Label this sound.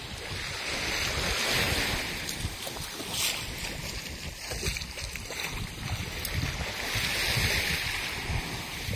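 waves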